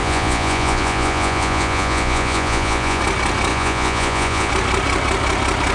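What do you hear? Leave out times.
Alvis Stalwart Mk2's newly fitted turbo diesel engine running as the six-wheeler pulls out of the shed.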